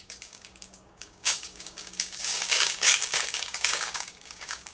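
Trading cards and their plastic wrappers being handled: a run of crinkling rustles and light clicks, loudest around the middle.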